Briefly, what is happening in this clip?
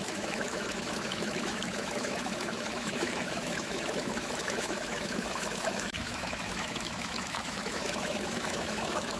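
Steady sound of running water, a stream trickling without pause.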